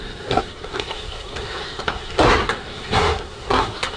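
Footsteps crunching on loose rock and gravel on a mine tunnel floor, an irregular step every second or so, the loudest about halfway through.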